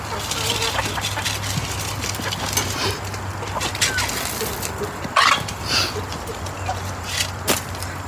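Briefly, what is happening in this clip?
Hens clucking on and off as they are fed scraps by hand.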